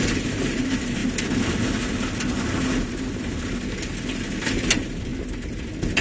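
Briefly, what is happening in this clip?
Inside a vehicle driving a snow-packed back road: steady engine and tyre rumble. A few sharp knocks or rattles come through on bumps.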